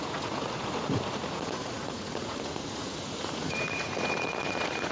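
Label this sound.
rain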